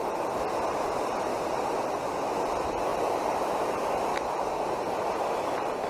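Steady rush of water pouring over a low dam spillway, an even, unbroken noise.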